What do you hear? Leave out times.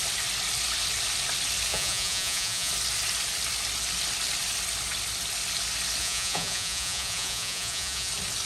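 Breaded chicken tenders deep-frying in hot oil in a pot: a steady sizzle, with a few light knocks as a metal slotted spatula turns the pieces against the pot. The tenders are nearly done and floating.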